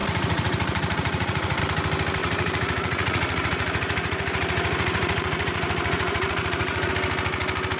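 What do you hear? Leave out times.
Small four-stroke single-cylinder general-purpose petrol engine, mounted inboard in a plastic-drum boat, running steadily.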